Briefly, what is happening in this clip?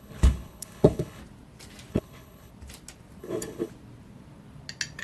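Metal spoon clinking against kitchenware while tomato sauce is spread over a pizza crust.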